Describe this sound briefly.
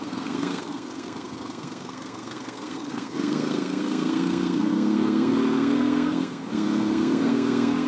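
Honda XR200 dirt bike's single-cylinder four-stroke engine running under way, its pitch climbing and dropping back several times as it accelerates through the gears.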